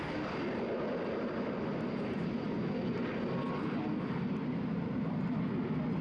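A formation of CASA C-101 Aviojet jet trainers, each powered by a single Garrett TFE731 turbofan, climbing out just after takeoff. Their engines give a loud, steady jet rumble with a thin high whine above it.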